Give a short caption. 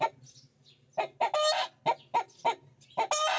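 Chickens calling over and over.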